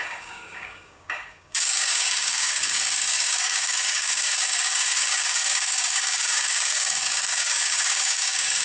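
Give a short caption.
Hand-cranked cable winch on a tripod being wound.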